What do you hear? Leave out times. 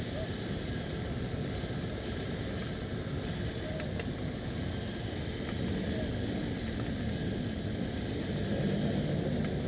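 Many motorcycles idling together, with riders now and then blipping a throttle so an engine revs up and drops straight back.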